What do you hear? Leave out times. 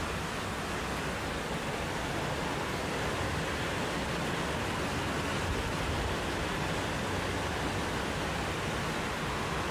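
Heavy rain pouring down in a dense, steady hiss.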